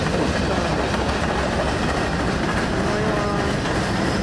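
Norfolk Southern freight train cars, a tank car and boxcars, rolling past at close range: steady, loud wheel-on-rail noise.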